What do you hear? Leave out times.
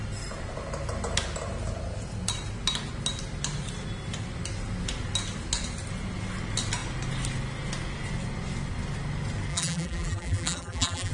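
Steel spoon stirring a thick semolina batter in a glass bowl, clinking against the glass at irregular intervals many times.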